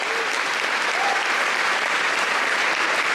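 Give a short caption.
Audience applauding.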